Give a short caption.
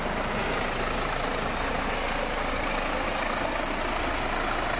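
Helicopter running close by, its rotor and engine a loud, steady noise.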